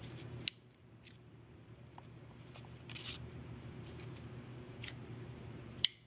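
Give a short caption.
Nylon paracord being cut with the rope/belt-cutter hook of a Sanrenmu 7056 folding knife: a few sharp snip-like clicks with light handling of the knife and cord.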